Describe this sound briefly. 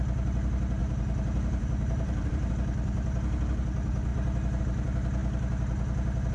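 Honda Rebel 1100 DCT's parallel-twin engine idling steadily in neutral, just started, while its dual-clutch transmission relearns after a reset.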